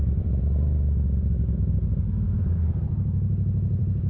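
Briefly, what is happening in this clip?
Yamaha MT-07's parallel-twin engine through an M4 aftermarket exhaust while riding, holding a steady pitch with a few brief dips.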